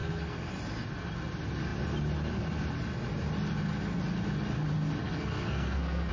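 Flexible-shaft rotary buffer running against the rubber of a tractor tire, a steady low motor hum that swells and eases as the wheel is pressed on, roughening the surface for a patch.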